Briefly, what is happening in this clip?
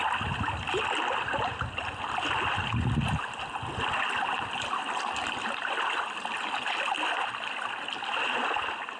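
Small waves lapping and splashing against a rocky lakeshore, a steady flickering wash of water. A few short low rumbles break in now and then.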